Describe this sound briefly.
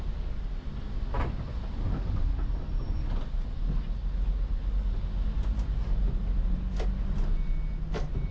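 Iveco Crossway city bus running in traffic, heard from the front of the bus: a steady low engine and road rumble with tyres on wet road and scattered clicks and knocks.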